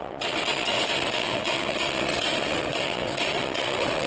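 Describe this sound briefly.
Paintball markers firing in several rapid strings of sharp pops, with pauses between them, inside an underground rock cave.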